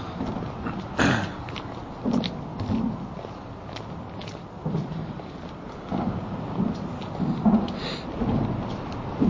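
Irregular dull thuds and rumbling from vehicles crossing a concrete road overpass overhead, one every second or so, the loudest about one and a half seconds in.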